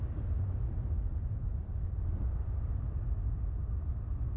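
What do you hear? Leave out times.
Outdoor city ambience: a steady low rumble with a broad hiss.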